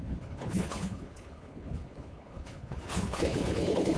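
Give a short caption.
Royal Enfield Bullet 500's single-cylinder engine being kick-started on its first start after a full rebuild: a few kicks.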